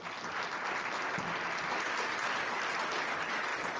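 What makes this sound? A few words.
applause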